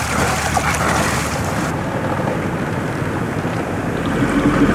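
Water rushing and splashing past the hull of a sailboat under way, with wind on the microphone; the hiss eases about one and a half seconds in.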